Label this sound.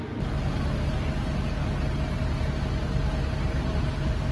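vehicle engine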